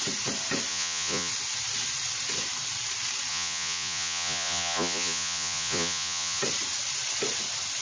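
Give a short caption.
Fried tofu cubes and chopped onion sizzling in a frying pan while being stirred, with scattered taps and scrapes of spatulas against the pan.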